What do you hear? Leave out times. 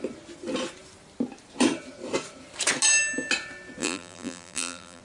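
Steel tyre levers clinking and scraping against the chrome rim of a spoked motorcycle front wheel as the tyre bead is levered over it. The sharp metallic clinks come in irregular bursts, some with a short ring.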